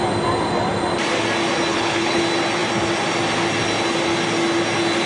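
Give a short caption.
Jet engines of Air Force One, a Boeing VC-25A (a modified 747-200), running at taxi power: a steady rushing noise with a held droning tone.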